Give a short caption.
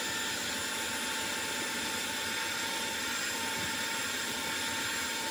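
Carpet and upholstery extractor running with a steady high whine and hiss.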